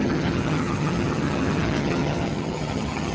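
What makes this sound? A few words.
ocean waves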